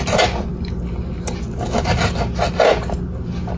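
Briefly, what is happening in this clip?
A knife sawing through grilled chicken breast on a cutting board.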